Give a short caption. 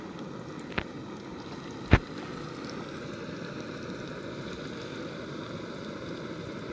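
Potato wedges frying in oil in a pan on a small gas canister camping stove: a steady bubbling sizzle with the burner's hiss.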